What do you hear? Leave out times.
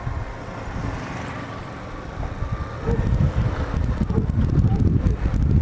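Riding a 2008 Bajaj Platino 100 motorcycle, its small single-cylinder four-stroke engine running under a steady rush of wind on the microphone.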